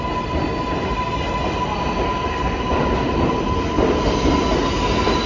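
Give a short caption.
R142A subway train pulling out of the platform beside the listener.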